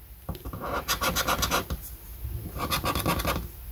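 Scratching the latex coating off a lottery scratchcard in two quick bouts of rapid back-and-forth strokes, the second starting a little under three seconds in.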